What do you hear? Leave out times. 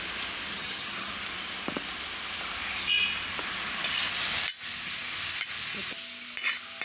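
Masala paste with curry leaves sizzling steadily in oil in a wide aluminium pan.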